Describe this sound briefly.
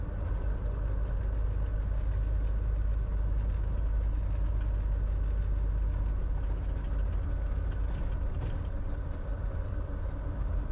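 Volvo semi-truck's diesel engine and tyres running steadily while driving on the road, a continuous low drone with no gear changes or bursts.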